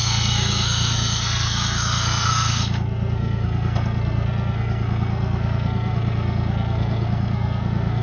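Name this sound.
circular saw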